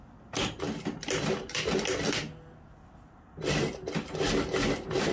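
Industrial sewing machine stitching in two short runs of about two seconds each, with a quiet pause between them. A single sharp click at the very start.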